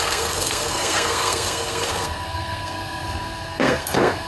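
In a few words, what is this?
potter's wheel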